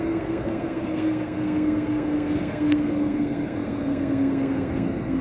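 A low, steady mechanical drone, slowly falling in pitch throughout, over a background rumble, with a single sharp click about halfway through.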